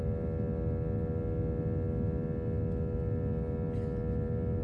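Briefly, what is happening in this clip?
Airliner turbofan engine at takeoff thrust, heard from inside the cabin over the wing: a loud, steady drone of several whining tones over a deep rumble.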